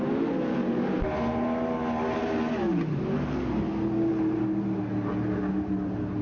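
410 sprint car V8 engines running. The pitch drops around two and a half seconds in as an engine slows, then settles into a steady drone. The sound jumps abruptly about half a second in and again near the end.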